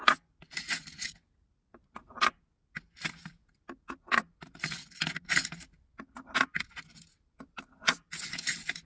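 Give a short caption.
Wooden ball scoop scraping and rattling among wooden balls and paper stars in a wooden bowl, with sharp wooden knocks as balls are set into wooden cups.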